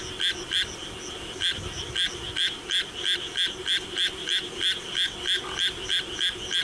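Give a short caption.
Japanese tree frog (Hyla japonica) calling.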